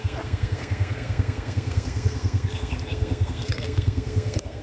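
All-terrain vehicle engines idling or running slowly, a steady low pulsing drone with a thin constant hum over it.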